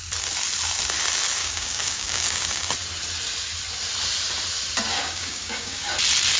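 Steaks sizzling in melting butter and minced garlic on a hot Blackstone steel griddle: a steady frying hiss that steps up in loudness just after the start and again near the end.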